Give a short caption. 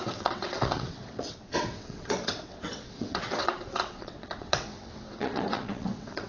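Flame-point Siamese cat crunching dry food from a plastic bowl.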